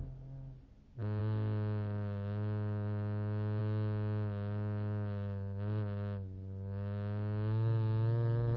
Dumfries, UK - whistling window seal ...
whistling window seal ... in double glazing unit ... olympus ls14 integral mics on mini-tripod ...
Alba / Scotland, United Kingdom, February 2022